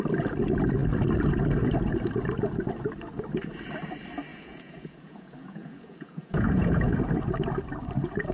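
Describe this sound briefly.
Scuba regulator exhaust.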